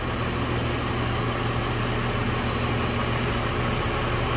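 A vehicle engine idling steadily, an even low hum that does not change.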